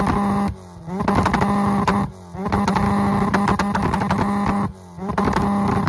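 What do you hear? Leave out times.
K24A2-swapped Honda Civic engine held on its 6100 rpm two-step launch limiter through a Yonaka cat-back exhaust, popping and crackling in six or seven stretches with short dips in revs between them.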